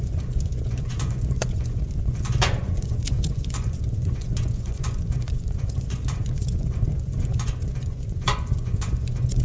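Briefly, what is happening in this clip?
Wood fire crackling: burning logs give off irregular sharp pops and snaps over a steady low rumble.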